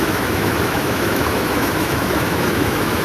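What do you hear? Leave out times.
Steady rush of flowing water, an even noise that holds at one level without breaks.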